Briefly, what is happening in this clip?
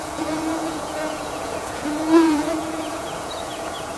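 A mosquito whining close to the microphone, a thin buzzing tone that fades in and out as it flies around.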